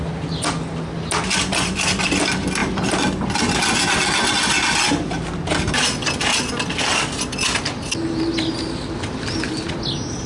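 Repeated rough scraping strokes of a hand tool rasping over a hard surface, coming in quick irregular runs. They are densest and loudest about three and a half to four and a half seconds in, then thin out to scattered strokes.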